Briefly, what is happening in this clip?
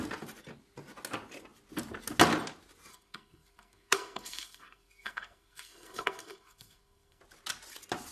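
Hard plastic clicks and knocks from a Bosch L-BOXX 136 tool case being handled, its front latch unclipped and lid opened.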